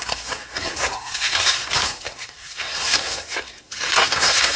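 Glossy catalog pages being turned by hand, with a series of irregular paper rustles and flaps and a short lull shortly before the end.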